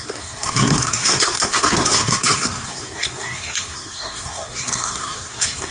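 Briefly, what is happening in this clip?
A person chewing and smacking their lips over a mouthful of cooked pumpkin leaves with masoor dal, close to the microphone.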